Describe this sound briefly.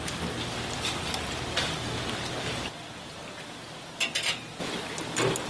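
Battered twigim deep-frying in a stainless fryer of hot oil, a steady sizzling hiss like rain.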